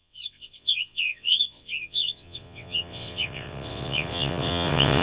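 Songbirds chirping in quick, twittering calls. From about halfway a low truck engine drone comes in and grows steadily louder as the truck approaches.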